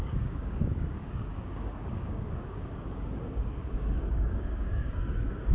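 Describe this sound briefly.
Street traffic at a city intersection: vehicle engines running and passing in a steady low rumble.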